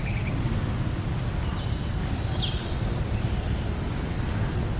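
Outdoor ambience: a steady low rumble with a few scattered high bird chirps and short whistles, one sliding quickly downward about two and a half seconds in.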